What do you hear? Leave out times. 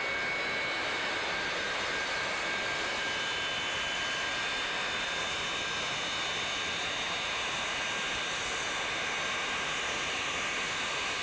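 Boeing 737 airliner's jet engines running at taxi power: a steady rush of engine noise with several high whining tones.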